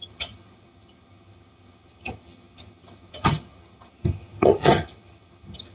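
Scattered kitchen clicks and knocks, with a couple of louder thumps about four and a half seconds in, over a faint steady hum.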